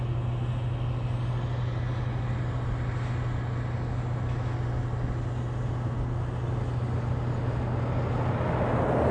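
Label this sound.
vehicle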